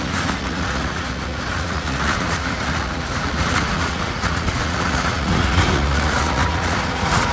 07.01.2009 22:40 the regular ICE train had to be replacesd because of frozen breaks. the replacement train was an old one from the 80s, which you don't see very often nowadays. it has doors and windows which you can or have to open by hand. here are some charateristic sounds of this kind of train.